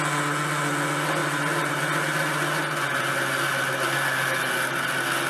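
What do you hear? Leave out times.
Optimum metal lathe running while a large blunt 20 mm drill in the tailstock bores out the centre of a round bar: a steady motor hum over the drill's cutting noise.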